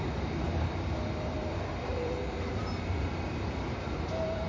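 New York City subway train moving along a station platform: a steady rumble of wheels and motors, with a few short, faint wheel squeals.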